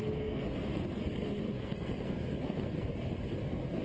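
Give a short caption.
Motorcycle riding at road speed, heard from a camera on the bike: a steady rush of wind noise over the engine's drone, the engine's pitch drifting slightly up and down.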